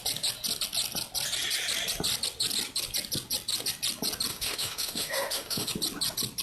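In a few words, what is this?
clicking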